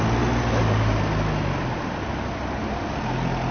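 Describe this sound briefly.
Road traffic.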